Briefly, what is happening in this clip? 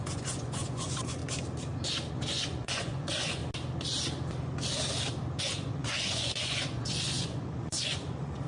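Texture roller pressed and rolled over wet cement stucco on a wall: repeated sticky, crackling hisses, one with each stroke, over a steady low hum.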